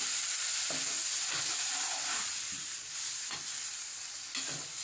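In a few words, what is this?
frying pan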